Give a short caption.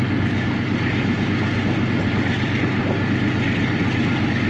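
Passenger train running at speed, heard from an open carriage doorway: a steady loud rumble and rattle of the coaches' wheels on the track.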